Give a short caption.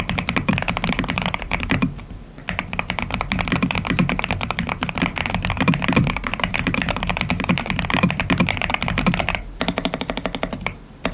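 Fast, continuous typing on an Angry Miao Cyberboard Terminal mechanical keyboard fitted with Aqua King switches and a three-layer tape mod: a dense run of keystrokes with a few short pauses.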